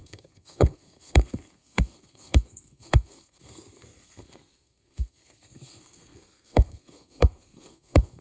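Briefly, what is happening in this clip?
Wood being chopped.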